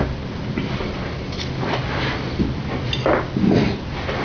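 Cutlery clinking on ceramic plates: a few sharp clinks, the two clearest a little over three seconds in, over a steady low hum.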